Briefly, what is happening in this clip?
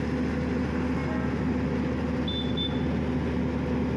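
Horizontal directional drilling rig's engine and hydraulics running steadily and loudly.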